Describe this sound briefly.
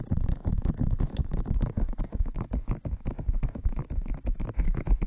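Fast tapping of fingertips and hands on the silicone ears of a binaural microphone: a dense, rapid stream of muffled low taps right at the mic.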